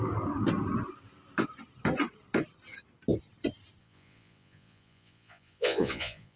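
Wooden cooking stick scraping and knocking against a metal pot as ugali is stirred and pressed. A rough scrape that stops abruptly, then a string of sharp, irregular knocks.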